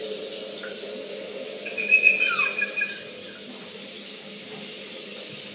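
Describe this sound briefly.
Scattered whistle-like calls over a faint steady drone.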